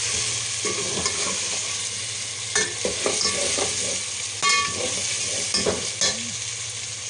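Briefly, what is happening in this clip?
Chicken pieces sizzling as they brown in oil in a metal pot, stirred with a slotted metal spoon that scrapes and knocks against the pot a few times.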